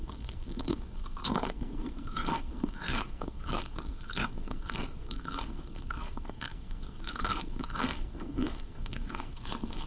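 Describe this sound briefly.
Close-miked ASMR eating sounds: crunchy biting and chewing heard as irregular crisp clicks and crunches.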